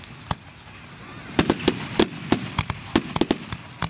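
Aerial fireworks display: a bang or two in the first half second, then from about a second and a half in a rapid string of shell-burst bangs and crackles, with one last bang near the end.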